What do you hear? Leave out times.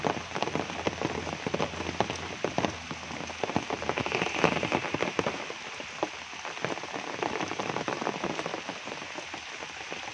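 Steady rain falling on leaves and wet ground, with dense close patter and drips.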